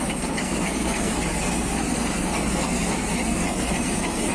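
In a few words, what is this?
thresher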